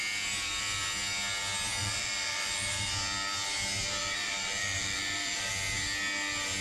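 Makita angle grinder with a cutting disc, slicing through thin stainless steel baseboard. The motor runs steadily under load, giving a continuous high whine and grinding hiss.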